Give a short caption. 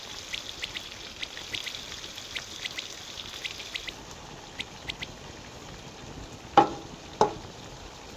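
Lamb frying in hot oil in a cast-iron kazan.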